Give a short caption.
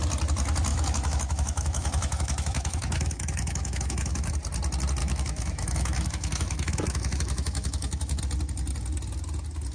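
A car engine idling with a deep, steady rumble.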